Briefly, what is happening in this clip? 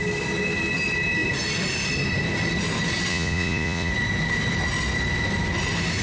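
Freight train cars rolling past on a sharp curve, their wheels squealing in high steady tones over the low rumble of wheels on rail.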